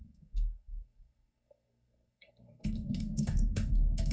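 Keystrokes on a computer keyboard: a couple of isolated clicks, a pause, then a quick run of typing from about three seconds in.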